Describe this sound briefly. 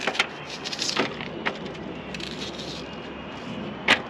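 Chef's knife slicing through an onion held in the hand, each cut a short crisp snap, coming at irregular intervals.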